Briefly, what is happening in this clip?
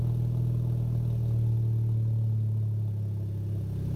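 Volkswagen Golf GTI's turbocharged four-cylinder, fitted with an EFR 7163 turbo and a 3-inch turbo-back exhaust with race cat and no resonator, idling steadily through the exhaust after a cold start.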